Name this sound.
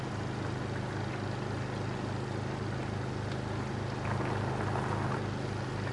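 boiling liquid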